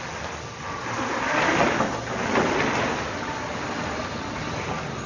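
Mountain bike being ridden along the trail: a steady rushing, rolling noise of tyres and moving air, swelling louder about one and a half to three seconds in.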